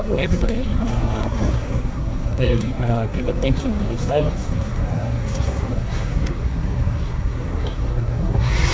Ship horns of Tallinn harbor
short clip of ship horns
Tallinn, Estonia, 6 July 2011